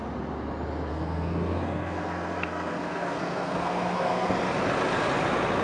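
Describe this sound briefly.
Heavy trucks driving past one after another, diesel engines pulling away and coming closer.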